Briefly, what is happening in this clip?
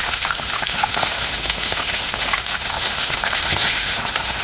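Food sizzling as it fries, a steady crackling hiss.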